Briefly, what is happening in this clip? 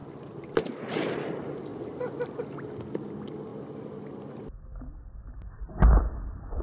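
Firecrackers packed inside a matchstick model going off.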